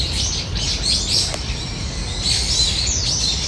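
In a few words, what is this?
cat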